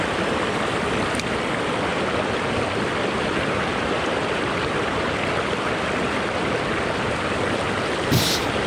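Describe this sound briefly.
Mountain stream rushing steadily over boulders and shallow riffles.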